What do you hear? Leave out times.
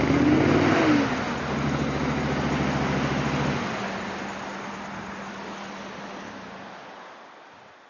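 Christy 6146 FC hovercraft running hard, its engine and ducted fan loud. The pitch rises and falls several times.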